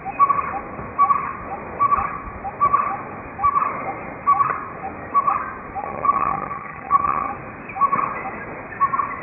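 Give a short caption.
Great hornbill calling.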